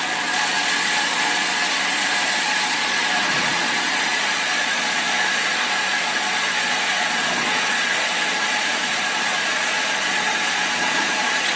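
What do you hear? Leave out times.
Automatic e-liquid bottle filling and capping machine running: a steady mechanical whir and hum.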